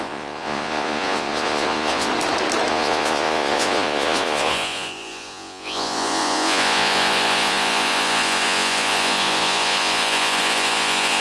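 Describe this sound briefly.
High-powered countertop blender running, pureeing a thick pumpkin ice-cream base made with only a little water.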